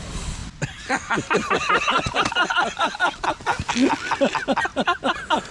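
Several men laughing together in quick repeated bursts, starting about a second in.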